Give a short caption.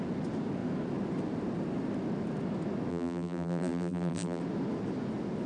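Airliner cabin noise: a steady, loud low hum of engines and rushing air, with a couple of faint clicks.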